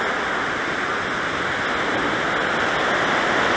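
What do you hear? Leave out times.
Pacific Ocean surf washing onto the beach.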